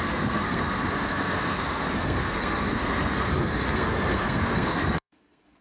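Heavy rainstorm: a loud, steady rush of pouring rain and wind, with wind buffeting the microphone. It cuts off abruptly about four and a half seconds in, leaving only a faint background.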